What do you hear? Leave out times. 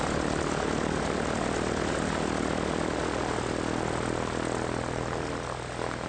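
1961 Cessna 172's piston engine and propeller running just after start-up, freshly cranked on a new EarthX lithium battery.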